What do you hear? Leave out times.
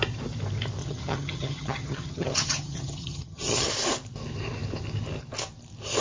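Close-miked eating.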